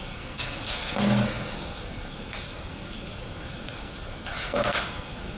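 Handling noises of a plastic airsoft pistol and its magazine being moved and laid into a foam box tray: a few soft knocks and clicks about half a second in, and another pair near the end.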